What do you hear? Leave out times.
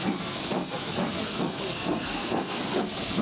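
Steam locomotive 'Britannia', a two-cylinder BR Standard Class 7 Pacific.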